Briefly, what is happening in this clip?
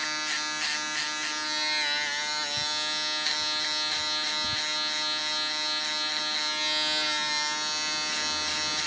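Andis foil shaver running with a steady electric hum as it is worked over the bottom of a skin fade. Its pitch wavers briefly a few times.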